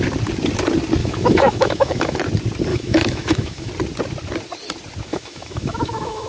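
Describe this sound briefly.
Handling sounds as a gamecock is put into a corrugated plastic derby box.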